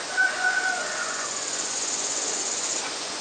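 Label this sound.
animal call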